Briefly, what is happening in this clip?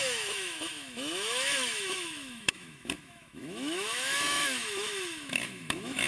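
Dirt bike engine revved hard again and again, its pitch climbing and dropping in quick sweeps.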